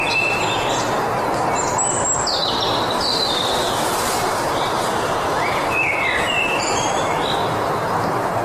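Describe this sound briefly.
Birds chirping and trilling in many short calls over a steady background hiss, like a recorded nature ambience.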